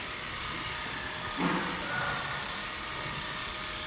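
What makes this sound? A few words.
cow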